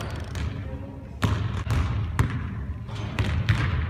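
A basketball bouncing on a hardwood gym floor: a few sharp bounces about a second apart.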